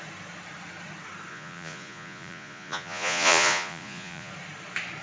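Cookware being handled on a gas stove: a click about two and a half seconds in, then a short scraping slide of metal, and a light knock near the end, over a steady low hum.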